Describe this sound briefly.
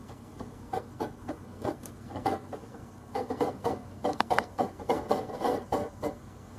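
MSR DragonFly stove burning off the gasoline left in its fuel hose.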